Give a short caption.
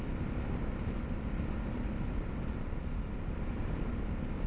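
Steady wind rush on a helmet microphone over the even drone of a Honda CRF1100L Africa Twin's parallel-twin engine, cruising at a constant speed on the open road.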